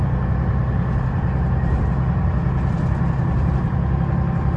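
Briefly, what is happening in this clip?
Scania BR112DH double-decker bus's diesel engine under way.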